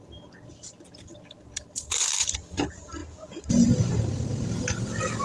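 Close-miked mouth sounds of eating fried noodles and egg: a short, loud crunchy burst about two seconds in, then steady chewing from about the middle on.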